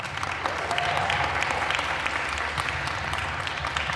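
Audience applauding, starting abruptly, holding steady, then beginning to ease near the end.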